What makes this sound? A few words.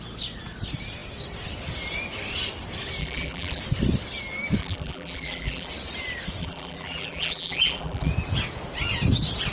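bird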